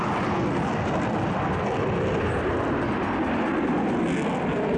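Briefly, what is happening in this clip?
Loud, steady jet noise from a Lockheed Martin F-22 Raptor's two Pratt & Whitney F119 engines as the fighter maneuvers in flight.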